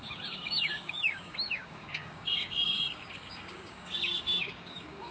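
Small birds chirping: a string of short high chirps and quick falling whistles, with two buzzier calls about two and a half and four and a half seconds in.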